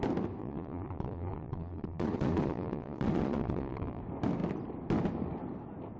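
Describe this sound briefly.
Aerial fireworks shells bursting overhead.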